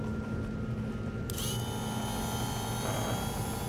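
Layered sound-design drone: a steady low rumble like a vehicle running, joined suddenly about one and a half seconds in by a cluster of high, shrill tones that hold on.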